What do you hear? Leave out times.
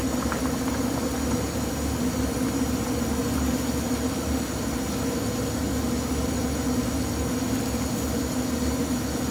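Chicken and mung bean soup simmering in a stainless steel pot on a gas burner: a steady bubbling and burner rumble.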